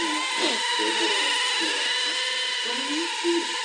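Inductrix micro quadcopter's four small brushed motors and ducted propellers whining steadily as it hovers, a high several-toned whine that wavers slightly in pitch.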